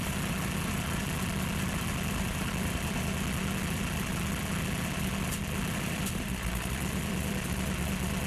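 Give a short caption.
Engine of a twin-turbocharged 2500 hp drag-racing Mustang idling steadily, heard from inside the cockpit.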